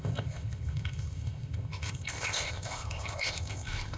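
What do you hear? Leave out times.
Rustling and handling noises from hands moving close to the microphone, with a few sharp clicks or knocks.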